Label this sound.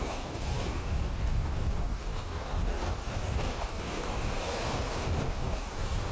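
wind and waves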